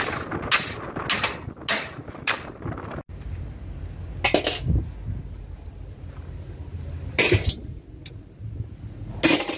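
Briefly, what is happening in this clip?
Heavy hand hammer striking the steel steering arm of a truck's front axle at the tie-rod end joint.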